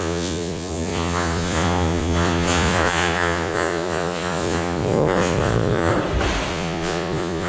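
Table tennis rally: the ball clicking off the table and the players' bats in quick, irregular succession.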